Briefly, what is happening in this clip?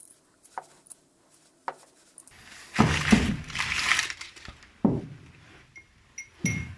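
Brown wrapping paper crinkling and tearing as steel valve guides and valves are unwrapped by hand. Between the bursts of crinkling come small metal clicks and a few dull thunks as the parts are set down on a cloth-covered bench.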